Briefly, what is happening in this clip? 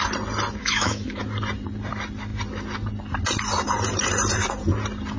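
Soft, snowy freezer frost being scraped and crunched in short, irregular strokes, over a steady low hum.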